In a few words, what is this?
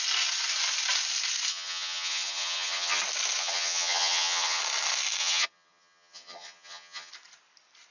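frying food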